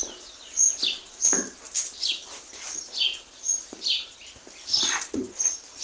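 Short, high-pitched animal squeaks, each falling in pitch, repeated irregularly about once or twice a second; the loudest comes right at the start.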